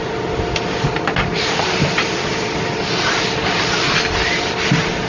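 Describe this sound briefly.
Electric iron sliding back and forth over damp cotton muslin as the water is ironed out, giving soft hissing swishes over a steady hum. A few sharp clicks and low knocks from the iron and board.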